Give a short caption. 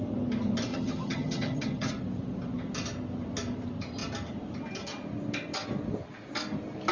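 Steel spanner clinking against the bolts and steel plate of a tractor front blade as the nuts are tightened: irregular sharp metallic clicks.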